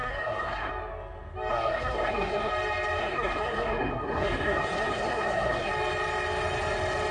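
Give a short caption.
Diesel freight locomotive air horn sounding the long-long-short-long grade-crossing signal.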